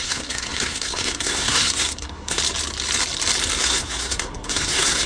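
McDonald's burger paper wrapper crinkling as it is unfolded and pulled back from the burger, in several short spells of rustling.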